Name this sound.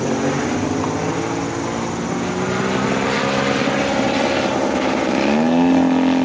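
model airplane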